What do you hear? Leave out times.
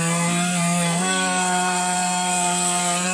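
Chainsaw in an Alaskan chainsaw mill ripping a cedar log lengthwise at full throttle.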